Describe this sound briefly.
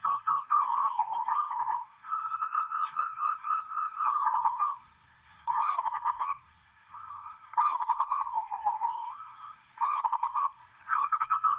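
Zebra dove (local perkutut) cooing.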